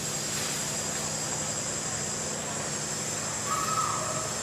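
Steady forest ambience with a constant high-pitched insect drone. A short call comes about three seconds in.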